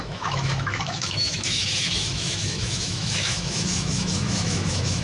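Hand wet-sanding of epoxy primer on a car door panel with 1000-grit sandpaper on a sanding block, the paper scratching back and forth over the wet surface. It settles into quick, even strokes about one and a half seconds in.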